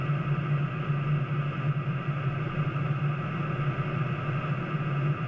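Steady drone of an A-10 Thunderbolt II's twin TF34 turbofan engines heard from inside the cockpit in flight: a low hum under a high, even whine, with air rushing past the canopy.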